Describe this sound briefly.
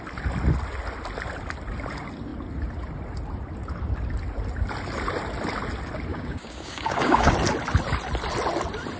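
Wind gusting on the microphone over the rush of shallow river water, with brief louder spells of water noise.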